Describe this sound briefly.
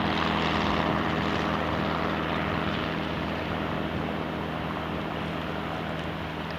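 Propeller aircraft flying over.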